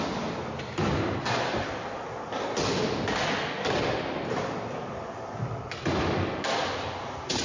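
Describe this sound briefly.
Skateboard wheels rolling on a smooth concrete floor, with repeated sharp knocks from the board popping and landing.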